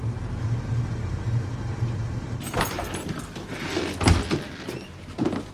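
Low, steady car rumble heard from inside the cabin. About two and a half seconds in it gives way to clatter and knocks, with one heavy thump.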